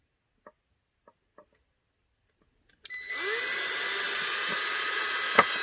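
Ryobi cordless drill spinning up with a rising whine about two and a half seconds in and drilling into wood, running steadily for about two and a half seconds. It then winds down with a falling pitch. A sharp click comes just before it stops, and a few light handling clicks come before it starts.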